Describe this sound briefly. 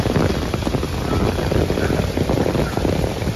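Heavy rain falling on a wet paved street: a dense, steady patter of countless drops.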